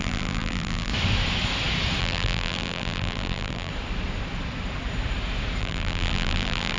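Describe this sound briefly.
Dockyard ambience: a steady low rumble of machinery under a faint high whine.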